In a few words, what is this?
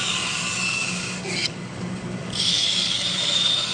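bandsaw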